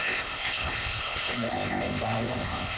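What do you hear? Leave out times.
Chopped tomato, onion and garlic sizzling in hot oil in a stainless steel pot while being sautéed, with a metal spoon or fork stirring and scraping and frequent clicks of the utensil against the pot.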